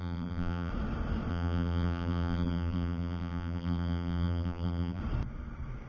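Wind buffeting the microphone of a Bajaj motorcycle riding at road speed, with the bike's engine and tyre noise underneath. The noise eases somewhat about five seconds in.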